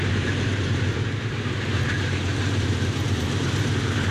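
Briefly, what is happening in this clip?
Diesel locomotives of a freight train running steadily as the train approaches through a tunnel: a loud, even, low engine rumble with no break.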